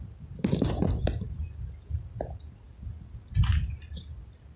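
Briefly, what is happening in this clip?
Phone handling noise: clusters of sharp clicks and rubbing as the phone is gripped and moved.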